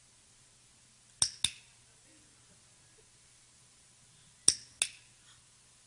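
A handheld training clicker clicked twice, about three seconds apart. Each click is a sharp double snap as it is pressed and released, marking a correct behaviour.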